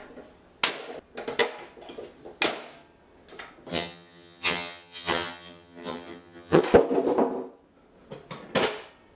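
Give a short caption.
A folding metal chop saw stand and its styrofoam packing being handled: an irregular run of knocks, clanks and scrapes as the stand is lifted from its box and its legs are swung out.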